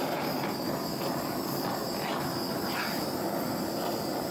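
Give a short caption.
Small handheld torch hissing steadily over wet acrylic paint, with many small crackles, to pop bubbles and bring up cells in the pour.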